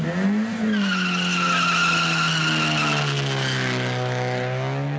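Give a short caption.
Honda Civic's engine revving in quick blips.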